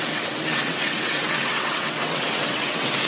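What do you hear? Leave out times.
Machinery of a wood pellet production line running: a steady, loud rushing noise with a low hum underneath.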